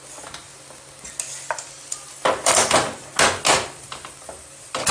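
Cast-iron stovetop toastie maker being handled on a gas stove: a run of sharp metal clanks and knocks as it is moved and opened, the loudest about two and a half to three and a half seconds in and again near the end.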